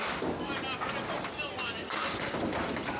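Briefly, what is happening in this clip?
Candlepin bowling ball rolling down a wooden lane.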